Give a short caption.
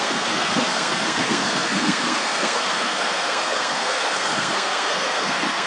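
Steady rush of flowing water, an even hiss with no calls or knocks standing out.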